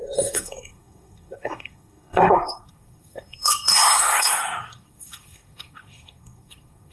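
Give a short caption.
Drinking and eating from a glass with a metal spoon: a few sharp clinks of the spoon against the glass, sips and slurps of the drink, and chewing and swallowing sounds close to the microphone.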